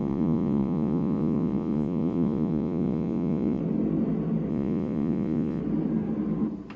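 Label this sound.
camping stove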